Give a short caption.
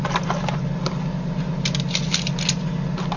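Frozen pizza snack rolls being set one by one into a foil-lined pan: light irregular clicks and crinkles of foil, sometimes in quick clusters, over a steady low hum.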